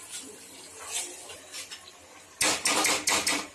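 A spoon scraping and clattering against a metal cooking pot while stirring a thick masala curry, with a few light knocks early on and a loud run of scraping about two and a half seconds in that lasts about a second.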